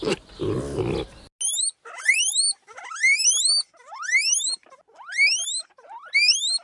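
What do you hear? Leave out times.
A small stream rushing over stones.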